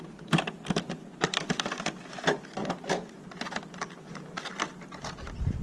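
Clear plastic retail packaging being handled and pulled apart: a rapid, irregular run of sharp clicks and crackles as a cardboard insert and a power bank are slid out of a plastic tray.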